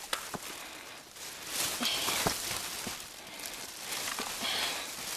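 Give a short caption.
Footsteps and scuffs on rock as a hiker climbs, with irregular knocks and the swell of breathing in between.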